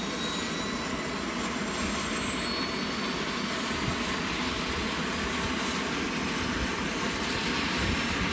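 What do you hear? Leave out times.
Airbus AS350 Écureuil helicopter's single turboshaft engine starting up.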